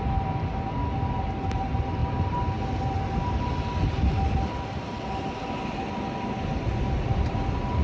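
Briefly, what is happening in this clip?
Snowy city street at night: a steady, loud wash of traffic noise with vehicles passing on the slushy road.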